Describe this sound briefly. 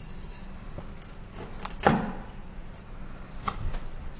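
Kitchen knife cutting into a whole mackerel on a wooden cutting board: scattered small clicks and knocks of the blade.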